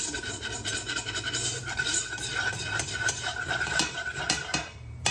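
Metal wire whisk scraping and clattering against the bottom and sides of a stainless steel pot as it whisks a roux of flour in butter and bacon fat. The scraping eases off near the end, leaving a few sharp metal clicks.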